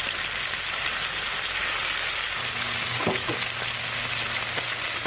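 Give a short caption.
Chicken drumsticks frying and sizzling steadily in butter in a large iron wok over a wood fire, with a few light knocks.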